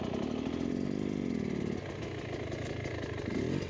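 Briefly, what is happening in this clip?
Beta X-Trainer 300 two-stroke dirt bike engine, revving up in repeated surges and dropping back between them as the bike is ridden slowly over rocks and brush.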